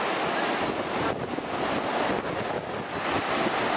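Rough surf breaking and washing in, with wind buffeting the microphone.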